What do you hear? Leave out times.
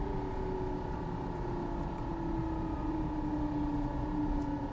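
Inside a train braking for a station stop.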